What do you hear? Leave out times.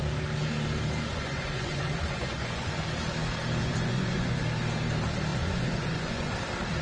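Side-by-side utility vehicle's engine running steadily as it drives along a dirt trail, with tyre and wind noise.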